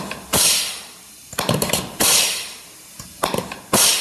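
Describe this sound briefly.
ZF gearbox shift tower cycling through shifts on a test bench.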